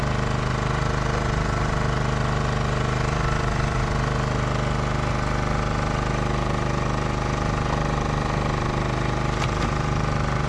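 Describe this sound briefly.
An engine on a small fishing boat running steadily, a constant low drone that does not change in speed.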